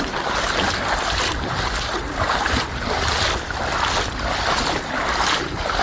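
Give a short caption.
Sea waves washing ashore, with wind buffeting the microphone in a steady low rumble.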